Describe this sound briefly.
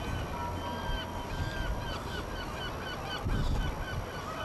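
Gulls calling: many short yelping calls in quick, overlapping series.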